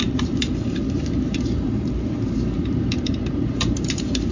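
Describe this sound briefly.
Scattered small clicks and ticks of hard plastic parts and a small metal tool as a Logitech G Pro Wireless mouse's shell is taken apart by hand.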